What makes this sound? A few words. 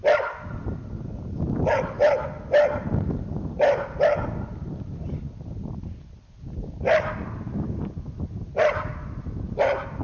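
dog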